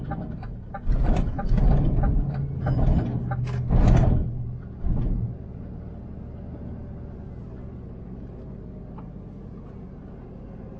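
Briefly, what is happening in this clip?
Lorry engine and road noise heard from inside the cab as it slows into a truck park.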